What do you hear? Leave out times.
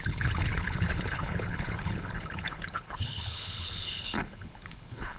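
Scuba diver's breathing through a regulator underwater: a few light clicks.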